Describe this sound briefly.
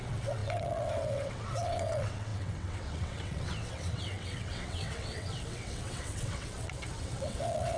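A dove cooing.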